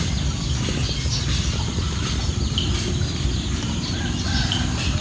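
Uneven low rumble of wind on the microphone, with faint short bird chirps now and then.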